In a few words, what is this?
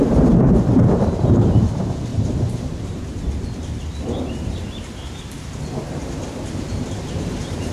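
thunder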